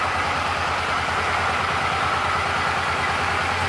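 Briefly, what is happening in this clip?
Suzuki Boulevard C50's 805 cc V-twin engine idling steadily.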